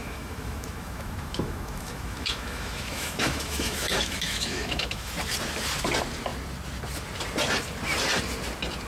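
Metal tools and parts clinking and scraping against each other in irregular knocks, about ten over several seconds, the sharpest about two and three and a half seconds in.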